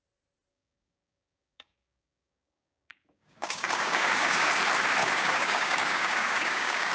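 A snooker cue tip strikes the cue ball with a sharp click, then the balls click together about a second later. Audience applause follows and carries on loudly for about five seconds after the point is scored.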